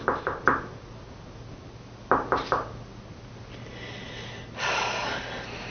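Knuckles knocking on a hotel room door: four quick raps, a pause of about a second and a half, then three more. A short soft noise follows near the end.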